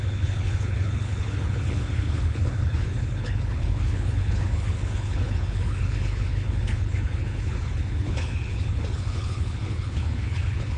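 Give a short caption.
Freight train of open-top hopper cars rolling past at close range: a steady low rumble of steel wheels on rail.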